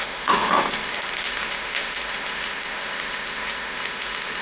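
Mkhanfar semolina pancake frying in oil in a non-stick pan, a steady sizzle with many small crackles as its second side cooks. Two knocks about half a second in.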